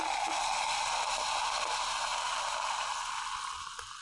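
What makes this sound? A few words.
soda water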